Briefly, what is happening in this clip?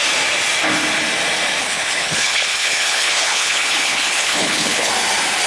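Industrial vacuum paddle blender running under test.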